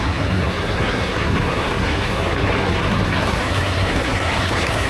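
Water running and trickling steadily, with no clear strokes or pauses.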